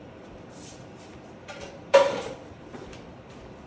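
A metal whisk or spoon clanks once against a saucepan, with a short ring, about halfway through, among a few lighter clinks and knocks.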